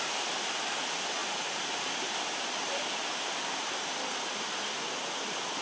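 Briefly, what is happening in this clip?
Water running steadily down the rock cascades of Bua Tong waterfall, an even rush with no change.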